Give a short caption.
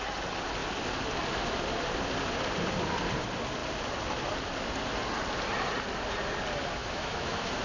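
Fountain jets splashing steadily into a pool, with a background murmur of people's voices.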